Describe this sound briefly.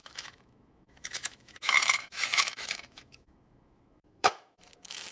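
Plastic candy wrappers crinkling and tearing open, and small candies clattering into a plastic divided serving tray, in short separate bursts with quiet gaps between.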